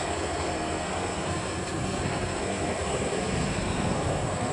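Diesel cargo trucks passing, their engines and tyres making a steady drone that grows slightly louder near the end.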